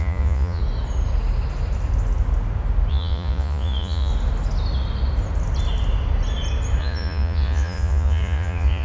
Av. Gabriel Fauré, Forest, Belgique - Parc Duden end of the day
About this place, I heard it was part of "Forêt de soignes" in the past (a big forest located in the south/south east of brussels). With time this parc became an enclave but offers an refuge for human and non-human. We are located higer than the rest of the city that we can have a good visual and sonique perception of it. We are surrounded by big old beech, and overhang a bowl, the rare leaves are found on small trees below, I'm asking me what will become this acoustic later.
Région de Bruxelles-Capitale - Brussels Hoofdstedelijk Gewest, België / Belgique / Belgien, 31 March, 20:16